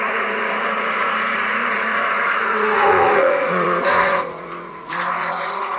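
A small racing car's engine revving hard, its pitch climbing, dropping back and climbing again as it accelerates through a bend, with tyre and road noise under it. Near the end the sound cuts abruptly to a steadier, lower engine drone.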